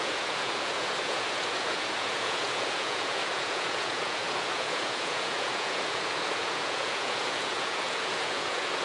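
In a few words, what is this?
stream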